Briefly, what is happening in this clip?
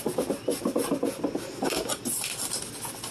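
Sponge scrubbing the stainless-steel and plastic housing of a Mr. Coffee drip coffee maker.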